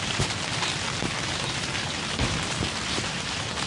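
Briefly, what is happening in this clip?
Steady rain falling, with scattered drops clicking on nearby surfaces.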